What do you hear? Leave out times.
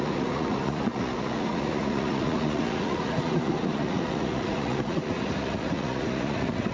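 Motorbike-powered rail cart (a San Cipriano 'brujita') riding along the railway track: a steady engine drone mixed with the rumble and clatter of wheels on the rails.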